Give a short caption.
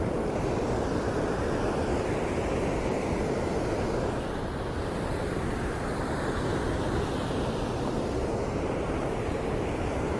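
Steady rushing of river water pouring over a low-head dam's concrete spillway.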